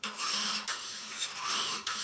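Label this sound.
whetstone sharpening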